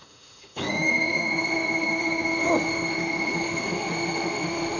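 Built-in burr grinder of a Vestel grind-and-brew coffee maker switching on about a second in, its motor quickly rising to a steady high whine, then cutting off near the end with the pitch dropping as it spins down. It runs empty, with no coffee beans in it.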